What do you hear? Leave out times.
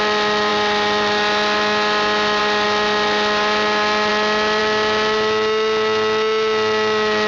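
Small engine of a Basic 2000 radio-controlled aerobatic model airplane running steadily in flight, heard close up from inside the fuselage.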